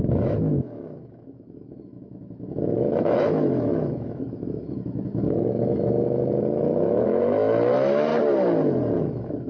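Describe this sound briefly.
Honda VTR1000's V-twin engine running and being revved through a Lextek CP8C carbon-fibre slip-on silencer.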